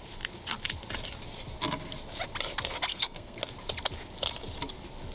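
Fillet knife cutting along a mutton snapper's backbone on a wooden board, a run of short, irregular scrapes and clicks as the blade rides over the bones.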